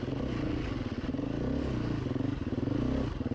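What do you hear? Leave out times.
Dirt bike engine being ridden, its note rising and falling with the throttle.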